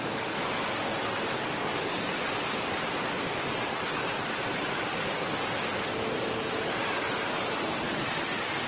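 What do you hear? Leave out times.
Race-tuned underbone motorcycle with an open exhaust running very loud on a stand, heard as a steady rushing noise with no clear engine beat.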